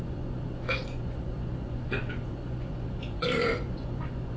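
A person burps once, a short loud belch about three and a half seconds in.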